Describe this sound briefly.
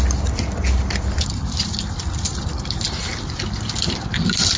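Raccoons chewing and crunching food, with scattered sharp crunches, clicks and crinkling rustles.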